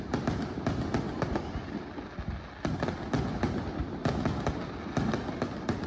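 Aerial fireworks shells bursting in quick succession: two or three sharp bangs a second, each with an echoing tail, over a continuous crackle and rumble.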